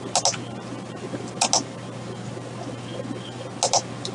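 Computer mouse button clicks: three quick pairs of clicks, about a second apart and then two seconds apart, as menu items in a spreadsheet are clicked.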